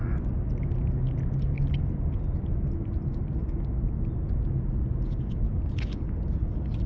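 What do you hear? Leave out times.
Cat licking and smacking at a paste treat squeezed from a tube, a quick, irregular run of wet tongue clicks and chewing smacks.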